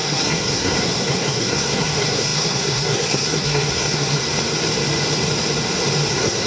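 A fan motor running with a steady whirring hum and a constant low tone.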